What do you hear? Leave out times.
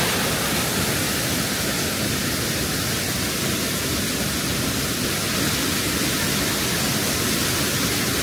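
Waterfall plunging into a rock pool.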